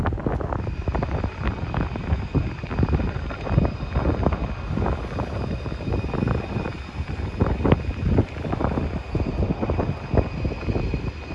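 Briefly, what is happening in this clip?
Street noise: a steady low rumble of road traffic.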